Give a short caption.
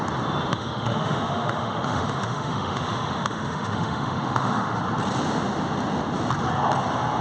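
A basketball bouncing on an indoor court floor, with repeated thuds as it is dribbled and bounce-passed, over a steady hiss of room noise.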